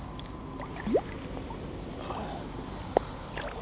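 Shallow river water running and lapping around the wader, with two short watery plops, one about a second in and one near the end, as a small hooked fish splashes at the surface and is taken by hand.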